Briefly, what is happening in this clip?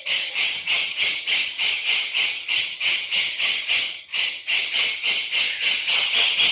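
Grey-cheeked bulbul (cucak jenggot) giving its 'besetan' call.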